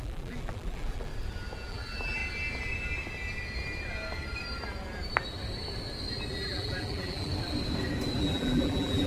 Perugia, Italy - at the train station
sounds of the train station
23 May 2014, 14:31